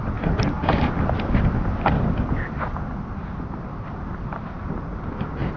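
Wind buffeting the camera's microphone outdoors: an uneven low rumble that eases somewhat in the second half.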